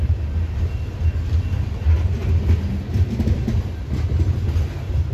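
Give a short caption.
Loaded-line coal gondola cars of a Union Pacific coal train rolling past close by: a steady low rumble of steel wheels on rail, with the intermittent clickety-clack of wheels passing over rail joints.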